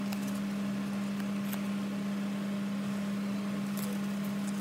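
Steady low electrical hum with a few faint light clicks and rustles as thick paper stickers are shuffled by hand.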